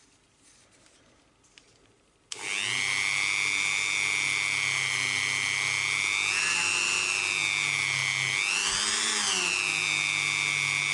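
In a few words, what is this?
rotary tool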